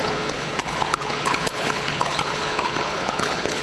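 Pickleball paddles striking hard plastic balls, a scatter of sharp pops at irregular intervals from this match and neighbouring courts, over the steady background noise of a busy sports hall.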